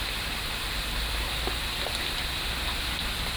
Raindrop, In the morning, Bird calls, Crowing soundsThe sound of water streams
Nantou County, Puli Township, 桃米巷11-3號, April 2015